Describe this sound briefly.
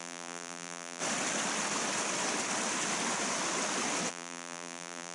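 Rocky forest stream running over small cascades.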